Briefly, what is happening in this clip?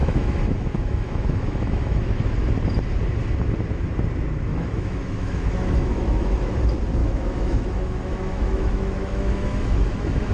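A race car's engine running hard at speed, heard from inside the stripped cabin. Its pitch climbs slowly and falls back several times, over a heavy rumble of road and drivetrain noise.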